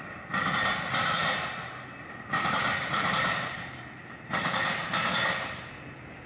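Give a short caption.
Metra commuter train passing close by.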